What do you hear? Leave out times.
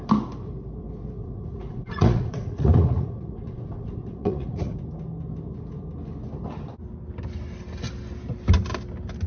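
A plastic water-filter dispenser handled on a stone countertop: several sharp knocks and clunks of the plastic being set down and moved.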